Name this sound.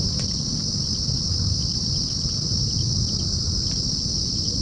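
insects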